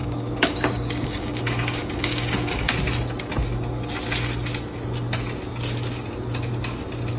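Control-panel beeps of a COMFEE multi-cooker as its buttons are pressed: a faint short beep about half a second in and a louder one about two and a half seconds in, with soft button clicks. A steady low hum runs underneath.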